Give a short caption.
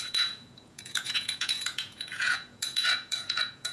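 A metal spoon scraping and clinking against a small bowl as crushed mint leaves are scraped out into a glass bowl: repeated short scrapes and sharp clicks.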